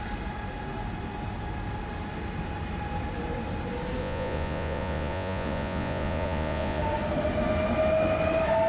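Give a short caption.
Trenitalia regional electric multiple unit pulling through the station, its traction motors giving a whine that rises steadily in pitch as it gathers speed over the rumble of the wheels on the rails.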